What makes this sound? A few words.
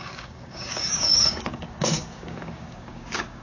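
file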